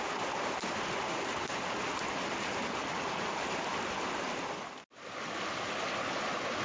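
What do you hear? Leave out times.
Fast-flowing stream rushing over rocks, a steady wash of water noise.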